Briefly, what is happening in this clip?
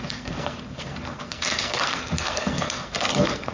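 Cardboard Polaroid i-Type film box being opened by hand.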